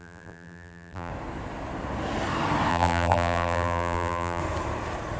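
A faint high tone rising slowly in pitch, cut off about a second in by outdoor street sound: a passing vehicle that swells to a peak about two and a half seconds in and slowly fades, with a couple of light clicks near its loudest.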